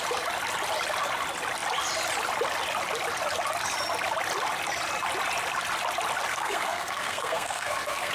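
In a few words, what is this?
stream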